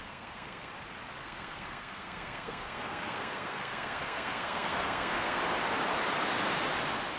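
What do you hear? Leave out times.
Small waves breaking on a sandy beach: a steady wash of surf, with two louder waves.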